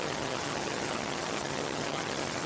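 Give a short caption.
Steady rush of a fast turquoise river churning into whitewater through a narrow rocky gorge, an even unbroken noise.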